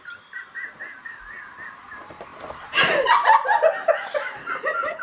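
People laughing helplessly: a run of quick, high-pitched squeaky laughs, breaking into louder, fuller laughter about halfway through.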